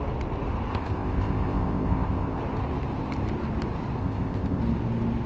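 Steady vehicle noise with heavy low rumble, and a low engine hum that comes through more clearly in the second half.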